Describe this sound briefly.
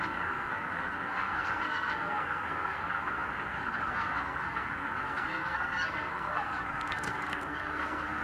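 A huge flock of greater white-fronted geese calling continuously in flight, hundreds of overlapping honks merging into one dense, steady chorus.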